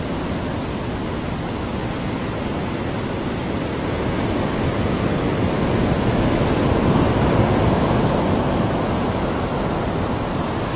Changbin Township, Taitung County - Great wind and waves
sound of the waves, Great wind and waves
Zoom H2n MS+XY
Taitung County, Changbin Township, 花東海岸公路, 9 October 2014, ~10:00